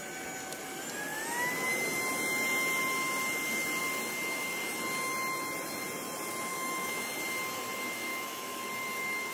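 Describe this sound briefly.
Cordless wet-dry floor cleaner with a twin-roller head running over a wet marble floor, drying it.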